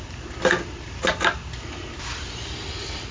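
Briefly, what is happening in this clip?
Metal parts clinking and tapping as the reverse idler gear and its steel cover plate are fitted over the studs of a Ford 5-speed tractor transmission case. The clicks are scattered.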